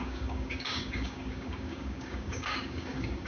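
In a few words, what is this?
lizard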